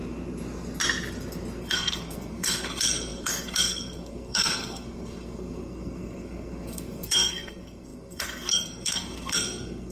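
Small ceramic bowls knocked against the rim of a glass mixing bowl to empty them: a run of sharp, ringing clinks in two bunches with a pause of a couple of seconds between.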